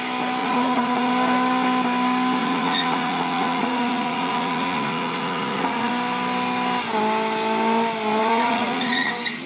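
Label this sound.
drift car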